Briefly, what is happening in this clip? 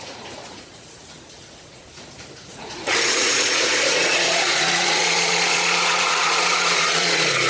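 Ryobi jigsaw with a thin Bosch scroll blade cutting tight curves in a wooden board.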